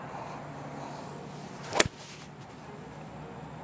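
A Titleist TSR 3-wood striking a golf ball off a hitting mat about two seconds in: a brief swish of the downswing rising into one sharp crack of impact. The strike was a little fat, caught slightly behind the ball.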